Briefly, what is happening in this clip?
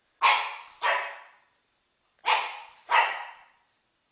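Pug barking in alarm at balloons: nine barks, several in quick pairs.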